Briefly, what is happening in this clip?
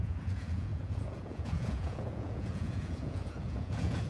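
Double-stack intermodal freight train passing: a steady, loud rumble of loaded container well cars with wheels clicking over the rail joints.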